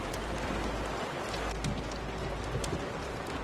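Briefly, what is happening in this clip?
Steady rain-like noise: an even hiss with many faint scattered ticks and a low rumble that comes and goes.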